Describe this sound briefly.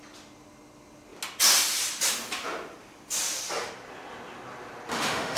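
Plaid scarf fabric being handled.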